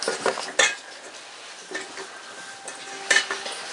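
Stainless steel puppy food bowl clanking on a wooden floor as a puppy pushes it about. Several quick clanks come in the first second, then a louder clank about three seconds in, each leaving a faint metallic ring.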